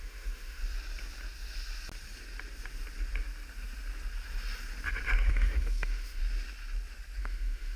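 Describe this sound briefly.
Wind buffeting an action camera's microphone during a fast downhill run on snow: a steady low rumble that swells and eases, with the hiss and scrape of snow sliding underneath and a few short knocks.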